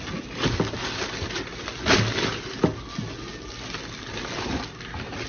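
Plastic poly mailer bag crinkling and rustling as it is handled and picked open, with a few sharper crackles standing out.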